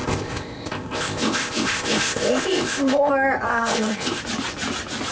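Hand-operated plastic vacuum pump on a vacuum storage bag's valve, worked up and down in repeated rasping strokes as it draws the air out of the bag.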